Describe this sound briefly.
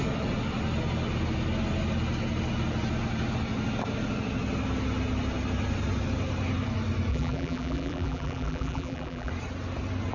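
Volvo B9RLE city bus's rear-mounted diesel engine running as the bus drives, heard from inside the passenger cabin near the back.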